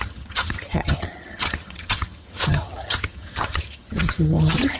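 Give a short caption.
Footsteps crunching on a path littered with dry fallen leaves, at a steady walking rhythm.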